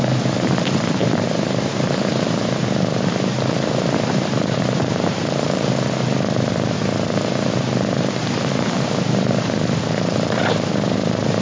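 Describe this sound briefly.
Mother cat purring steadily and quietly while her newborn kittens nurse.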